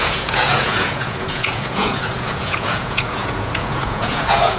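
Metal chopsticks stirring and lifting noodles in a bowl, with scattered light clicks as they touch the bowl, over a faint steady low hum.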